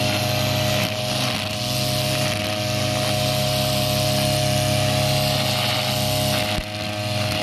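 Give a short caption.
Petrol brush cutter's engine running steadily with the throttle held, its nylon line head cutting grass.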